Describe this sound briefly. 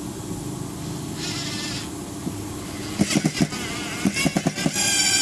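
Makita TD002G 40V XGT brushless cordless impact driver driving a screw into wood.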